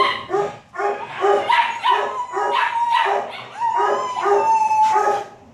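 Shelter dogs in their kennels barking over and over, about two or three barks a second, with two long drawn-out howls mixed in.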